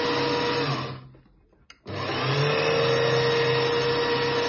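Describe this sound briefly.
Small bench lathe running with a steady high whine while turning a bakelite prayer bead.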